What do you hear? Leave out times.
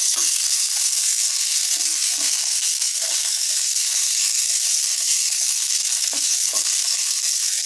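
Sliced onions sizzling in hot oil in a nonstick frying pan, being fried until brown.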